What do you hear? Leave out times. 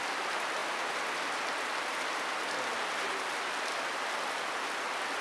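Steady rain: an even hiss with occasional faint drop ticks.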